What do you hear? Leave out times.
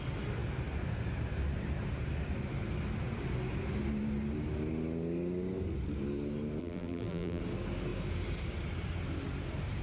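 Busy city street traffic of scooters, motorbikes, cars and a bus, heard as a steady engine and tyre rumble.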